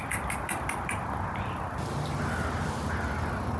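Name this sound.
clicks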